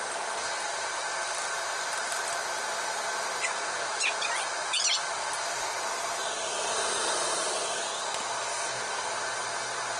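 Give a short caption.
Steady hiss of kembang goyang rosette cookies deep-frying in a pan of hot oil over a gas burner.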